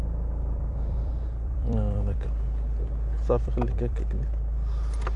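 Car engine idling, heard from inside the cabin as a steady low hum; it stops abruptly just before the end. A few short bursts of voice break in over it.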